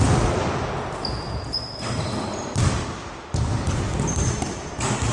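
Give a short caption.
Basketballs bouncing repeatedly on a hardwood gym floor, with short high squeaks of sneakers on the floor between the bounces.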